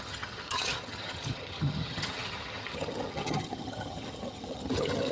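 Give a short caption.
Eggplant pieces sizzling as they are stir-fried in ground spice paste in a metal wok.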